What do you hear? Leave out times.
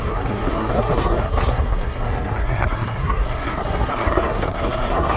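Electric scooter ridden hard at speed: heavy wind buffeting on the microphone over steady tyre and road noise.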